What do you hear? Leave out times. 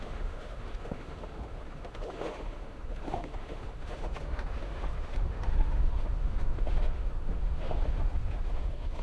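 Wind buffeting the microphone in a steady low rumble, over choppy lake water lapping against a boat, with a few light knocks now and then.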